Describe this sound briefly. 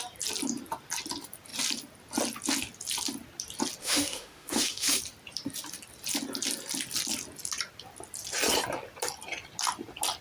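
Close-up wet eating sounds.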